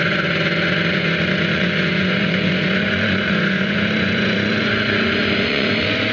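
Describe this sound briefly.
Multirotor drone's electric motors and propellers whining loudly, heard from a camera mounted on the drone itself.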